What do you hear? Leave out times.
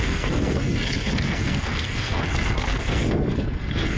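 Wind rushing over the microphone and a mountain bike's tyres rolling over dry dirt and loose rock at speed, a steady loud rumble.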